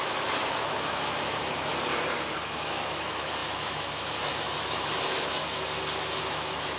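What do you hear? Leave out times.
Hard plastic wheels of a child's tricycle rolling on a concrete floor.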